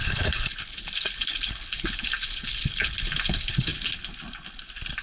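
Underwater crackling heard through a camera housing: a dense scatter of irregular clicks and snaps, with soft low thumps of water moving against the housing.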